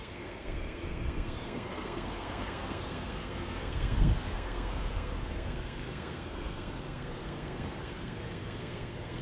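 Steady low rumble of vehicle engine noise that swells about half a second in, with a short low thump nearly four and a half seconds in.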